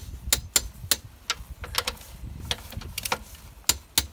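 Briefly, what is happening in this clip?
Torque wrench ratcheting as rear wheel nuts are tightened to 100 Nm: irregular sharp metallic clicks, some in quick runs, as the handle is swung back and forth and the socket is moved from nut to nut.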